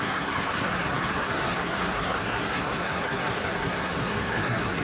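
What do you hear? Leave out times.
Car engine running steadily at low speed, a constant hum with road noise.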